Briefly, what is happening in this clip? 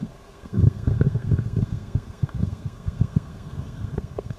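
Muffled underwater gurgling in a river current.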